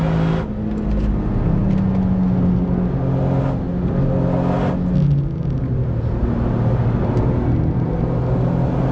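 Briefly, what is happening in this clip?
Toyota GR Yaris's 1.6-litre turbocharged three-cylinder engine under hard acceleration on track.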